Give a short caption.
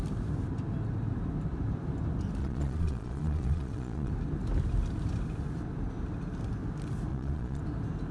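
Steady low rumble of a car being driven, heard from inside the cabin: tyres on the road and the engine, with a few brief knocks from bumps in the road.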